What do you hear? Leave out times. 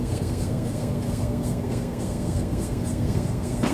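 Dry-erase marker writing on a whiteboard: short, irregular squeaky strokes as words are written.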